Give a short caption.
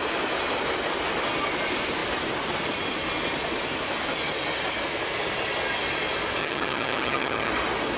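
Freight cars of a mixed manifest train rolling past close by: steady wheel-on-rail noise with clicking over the rail joints and a faint high squeal from the wheels.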